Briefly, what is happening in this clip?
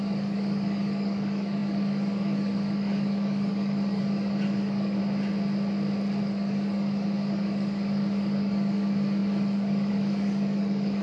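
Steady hum of a rolled-ice-cream machine's refrigerated steel pan, under the scraping of metal spatulas spreading ice cream across the frozen plate.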